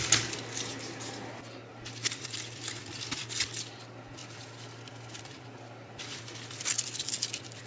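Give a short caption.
Irregular rustling and tearing of pothos leaves and stems as yellowed leaves are plucked off potted plants, with a couple of sharp snaps. A steady low hum runs underneath.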